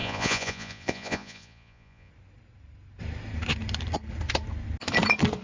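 A car tire rolling slowly over objects on pavement, crushing a plastic toy and sticks of chalk. The low rumble of the car comes with sharp cracks and crunches as they break. There are two bursts with a short lull between them, and the loudest cracks come near the end.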